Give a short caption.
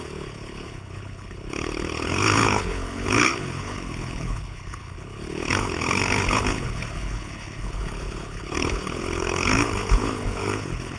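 Off-road motorcycle engine revving.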